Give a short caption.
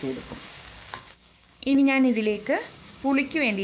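Masala-coated chicken pieces sizzling as they dry-roast in a cast-iron pan, stirred with a wooden spatula. A voice rises and falls in pitch over it and is the loudest sound.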